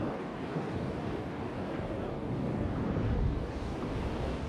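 Ocean swell and surf washing steadily, with wind rumbling on the microphone.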